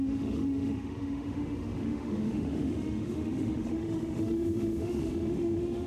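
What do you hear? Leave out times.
Munich S-Bahn class 420 electric multiple unit running close by, its traction motors humming with a tone that climbs steadily in pitch as the train gathers speed.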